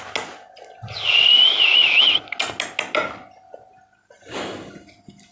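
Indian ring-necked parakeet giving a raspy call with a wavering pitch, lasting about a second and a half. Sharp clicks and taps come before it and as a quick run of four or five just after it.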